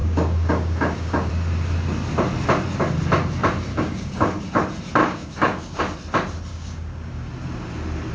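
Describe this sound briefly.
A hammer tapping new oil seals into a scooter's gearbox.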